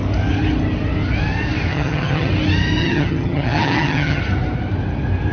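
FPV freestyle quadcopter's brushless motors whining, with the pitch rising and falling several times as the throttle is worked through manoeuvres, over a steady low hum.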